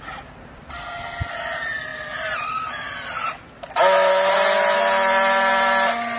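Battery-powered handheld strapping tool working on a plastic bale strap. First comes a wavering motor whine that sinks in pitch as it pulls the strap tight. After a short pause there is a louder, steady buzz for about three seconds while it friction-welds the strap's seal, and then it stops abruptly.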